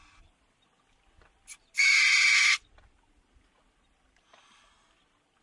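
River otter screaming: one loud, harsh scream just under a second long, about one and a half seconds in, just after a short faint squeak.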